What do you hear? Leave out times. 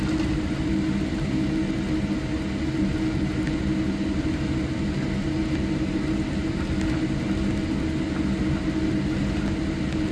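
Steady cabin hum and low rumble inside a Boeing 787-8 airliner as it taxis, with a few steady tones over it.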